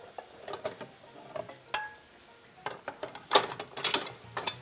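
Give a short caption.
A spatula stirring and scraping a sauce in a frying pan on the hob.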